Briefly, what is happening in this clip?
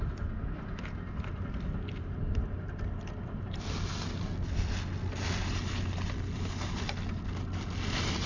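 Wind buffeting a small action-camera microphone: a steady low rumble.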